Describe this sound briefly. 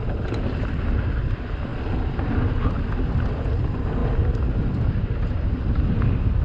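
Wind buffeting a GoPro's microphone on a mountain bike ride, over the rumble of the tyres on the trail. The noise is steady and heaviest in the lows.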